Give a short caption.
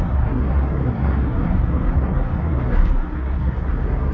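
Steady low rumble of a car being driven on the road: tyre and engine noise.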